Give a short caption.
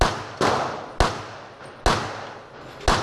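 A .38 Super compensated open-class race pistol fired again and again with 124-grain bullets over CFE Pistol powder.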